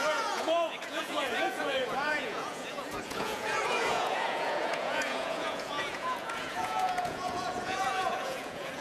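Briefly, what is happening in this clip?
Crowd shouting and cheering at a cage fight, many voices overlapping.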